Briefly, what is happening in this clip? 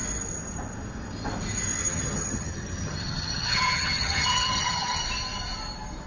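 Railway coach running slowly into its stop, with a low rumble and high-pitched steady wheel squeal.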